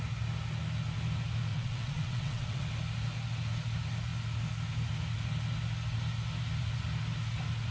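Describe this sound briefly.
John Deere combine harvester running steadily while harvesting barley: an even, low engine hum with no change in pace.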